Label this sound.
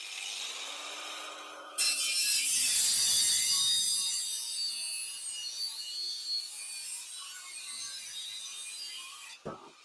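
angle grinder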